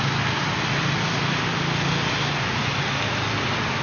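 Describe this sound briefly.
Steady low drone of a distant engine over an even outdoor hiss.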